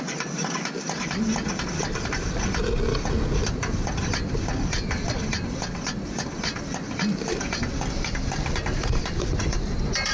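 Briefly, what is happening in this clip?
A liquid-fuel lantern being handled and its tank hand pump worked: a dense, irregular run of small clicks and scrapes.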